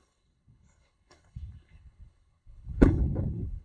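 Low handling rustle, then a sudden loud thump about three seconds in with a short rumble after it, and a sharp click near the end: a pickup truck's door being handled.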